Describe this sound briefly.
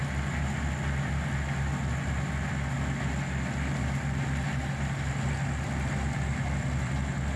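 Diesel engines of several Ploeger self-propelled pea harvesters running steadily as they work the field, with an even low engine throb.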